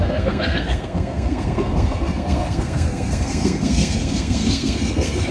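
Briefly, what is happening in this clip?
A freight train's covered hopper cars rolling past: a steady rumble of steel wheels on rail, with scattered clicks.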